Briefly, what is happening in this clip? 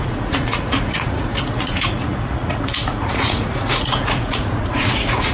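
Chewing and crunching on spicy shredded papaya, with irregular sharp clicks of wooden chopsticks against a plate.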